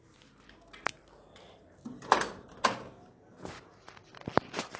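Scattered clacks and knocks from a Volkswagen Kombi's door being handled and opened: one about a second in, then a cluster of several through the second half.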